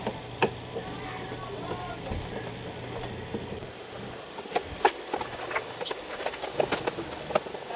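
A long screwdriver working the screws in a monitor stand's neck: from about halfway through, a scatter of sharp, irregular clicks of the tool and screws, over a low steady hum.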